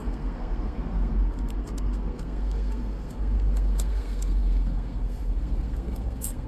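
A steady low rumble of background noise, with faint small clicks and ticks scattered through it as the phone's frame and parts are handled.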